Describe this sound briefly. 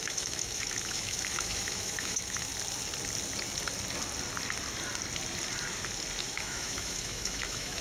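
Fresh mint and coriander leaves sizzling in hot oil in a pan: a steady hiss with many scattered small crackles and pops.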